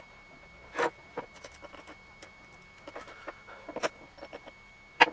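Small steel parts of an Interskol DA-18ER cordless drill's planetary gearbox clicking and tapping as they are set by hand into the plastic gearbox housing. The clicks come scattered and sharp; the loudest is near the end. A faint steady high whine sits behind them.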